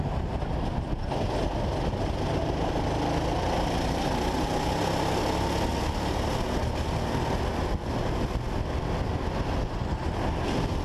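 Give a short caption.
Go-kart engine at racing speed, heard on board, its note rising and falling slowly as the kart goes through the corners, under a loud steady rumble.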